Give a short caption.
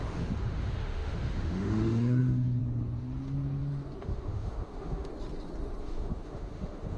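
Wind buffeting the camera microphone on a fast bicycle descent down a paved road, a steady low rumble.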